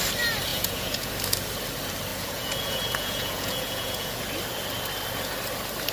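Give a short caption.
Steady mixed noise at a burning house: a fire engine running to feed the hose line and the fire burning, with indistinct voices.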